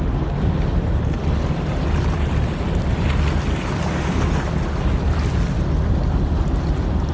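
Wind buffeting the microphone over a steady low rumble and the wash of choppy harbour water, as heard from aboard a boat.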